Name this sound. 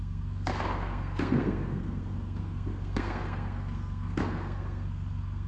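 tennis ball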